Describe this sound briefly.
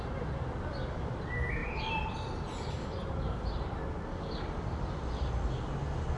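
Small birds chirping and twittering in short, repeated calls over a steady low background rumble.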